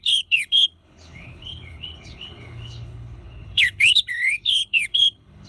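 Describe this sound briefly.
Orange-headed thrush singing.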